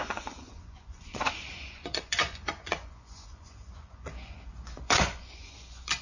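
A flat-blade screwdriver twisting and prying at a horseshoe clip on a parking brake shoe's pivot pin: scattered small metal clicks and scrapes, with one sharper click about five seconds in.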